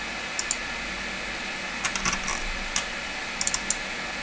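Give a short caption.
Computer mouse clicking: about a dozen sharp, separate clicks, some in quick pairs, over a faint steady hum.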